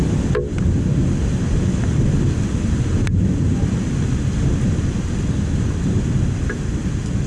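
Thunder rolling in a long, low rumble that slowly fades, with a couple of brief sharp clicks.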